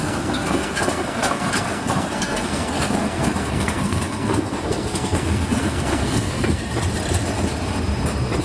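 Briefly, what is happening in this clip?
Electric trams running on street track: a steady rumble of steel wheels on rail, with rapid clicks as the wheels pass over joints and points. Faint wheel squeal comes in now and then.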